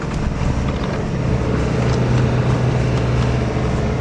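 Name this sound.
excavator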